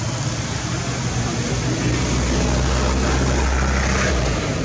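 Steady low engine hum, louder for about two seconds in the middle.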